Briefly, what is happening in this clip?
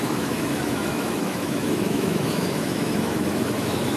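Street traffic of motor scooters: a steady hum of small engines with general street noise as bikes ride past.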